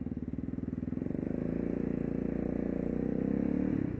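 A motor vehicle engine running close to the microphone with a rapid, even pulse, getting louder and rising slightly in pitch as it accelerates.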